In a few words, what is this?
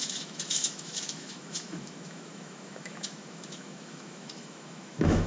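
aluminium foil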